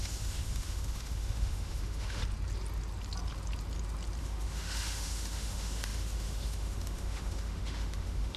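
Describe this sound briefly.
Morel mushrooms frying in hot oil in a cast-iron skillet as they finish cooking: steady sizzling and bubbling that swells louder several times as pieces are turned with a fork.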